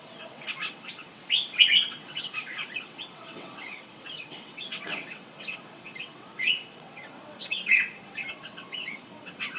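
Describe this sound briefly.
Caged songbirds chirping: short, sharp calls that drop in pitch, given one or two at a time at irregular intervals, some much louder than others.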